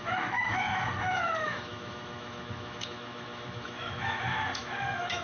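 A rooster crowing: one call of about a second and a half just after the start, then a fainter call about four seconds in. A couple of sharp clicks near the end.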